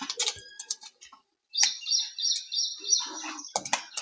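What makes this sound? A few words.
bird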